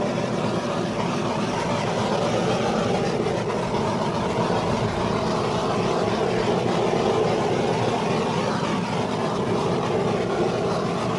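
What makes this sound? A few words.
gas torch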